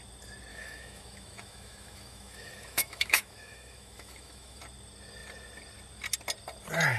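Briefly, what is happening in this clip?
Metal clicks and knocks of the serpentine belt tensioner bracket and pulley being worked loose and pulled out of the engine bay.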